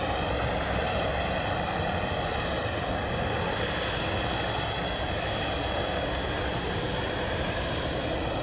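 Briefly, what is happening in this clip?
Turboprop engines of an Airbus A400M military transport running steadily as a loud, constant drone, with several whining tones that slowly waver and beat against each other.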